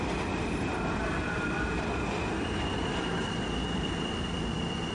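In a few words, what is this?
subway train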